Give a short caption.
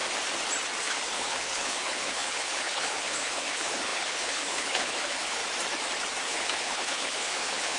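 Steady rain: an even hiss of many falling drops.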